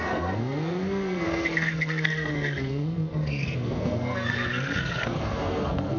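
A car engine revving hard, its pitch climbing sharply about half a second in and then held high. Tyres squeal in wavering stretches around one and a half seconds in and again near the end.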